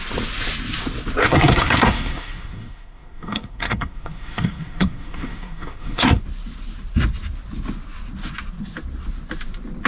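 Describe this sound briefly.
Hard plastic clicking, knocking and scraping as a 3D-printed phone mount is fitted and adjusted on a truck dashboard.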